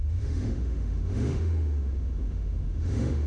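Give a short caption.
1967 Corvette's L79 327 small-block V8 idling steadily.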